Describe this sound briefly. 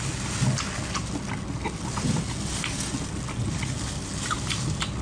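Close-up mouth sounds of eating food coated in chili oil: irregular wet chewing, lip smacks and small slurps, with a faint steady hum underneath.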